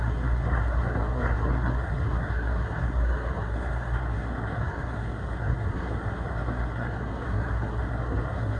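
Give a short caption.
Commuter train running between stations, heard from inside the passenger car: a steady low rumble with wheel and track noise that barely changes in level.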